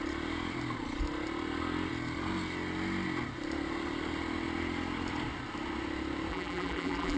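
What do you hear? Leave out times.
Honda ATC250ES Big Red three-wheeler's four-stroke single-cylinder engine running.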